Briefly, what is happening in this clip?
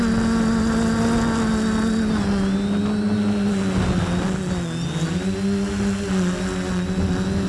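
F450 quadcopter's four brushless motors and propellers running with a loud, steady buzz, heard up close from a camera mounted on the frame.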